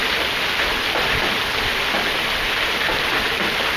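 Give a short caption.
Steady rain falling, an even hiss with many separate drops ticking at irregular moments.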